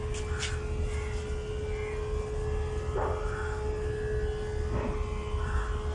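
Whiteboard marker scraping and squeaking in short strokes as circles and an arrow are drawn, over a steady electrical hum at one pitch with a low rumble beneath it.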